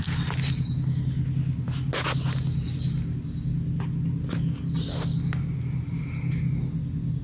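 Small birds chirping in short calls over a steady low hum of background noise, with a few sharp clicks, one of them about one and a half seconds in and another near the middle.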